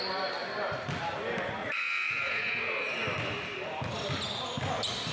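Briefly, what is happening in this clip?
Indistinct voices of players and officials echoing around a gymnasium, with a basketball bouncing now and then on the hardwood floor.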